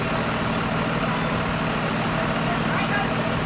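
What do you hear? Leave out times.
Thomas Saf-T-Liner C2 school buses idling.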